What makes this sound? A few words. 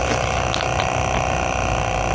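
hum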